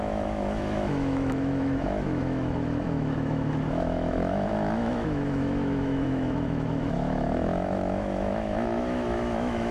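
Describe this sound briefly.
Yamaha WR450F dirt bike's single-cylinder four-stroke engine being ridden hard, its pitch repeatedly climbing and falling with the throttle and gear changes.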